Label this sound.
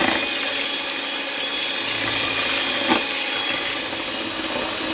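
hand mixer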